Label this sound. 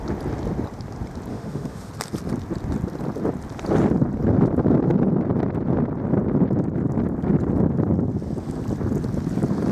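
wind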